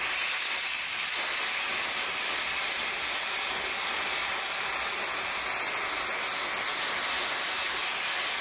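Aerosol can spraying impregnating oil onto a foam air filter, one long continuous hiss that stops abruptly.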